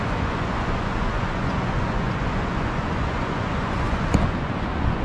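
Strong wind, about 40 to 45 mph, rushing through tall trees: a steady noise, heaviest in the low end. One small click about four and a half seconds in.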